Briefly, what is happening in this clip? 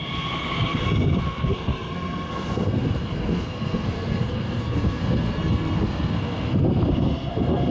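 A Bombardier Talent 2 electric multiple unit pulling away past the platform.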